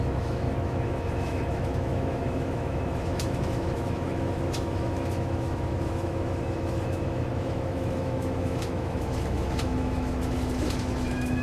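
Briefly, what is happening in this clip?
Scania K320UB bus's engine and ZF Ecomat automatic driveline heard from inside the passenger cabin while under way: a steady drone whose tones shift in pitch and strength a few times.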